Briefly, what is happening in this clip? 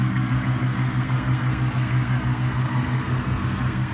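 Steady low engine hum with a wavering loudness, over a rushing hiss of wind on the microphone.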